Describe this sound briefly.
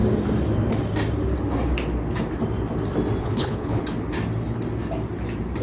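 Fingers mixing rice into thin fish curry in a stainless steel plate.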